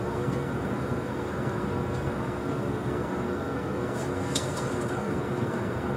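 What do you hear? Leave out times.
Steady rumble and hum in an airliner flight-simulator cockpit: the simulated engine and airflow noise on final approach.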